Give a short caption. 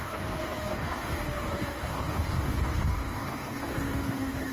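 Electric drive and main rotor of a Roban 800 UH-1D Huey scale RC helicopter spooling down after landing: a motor and gear whine that slowly falls in pitch, over a low rumble.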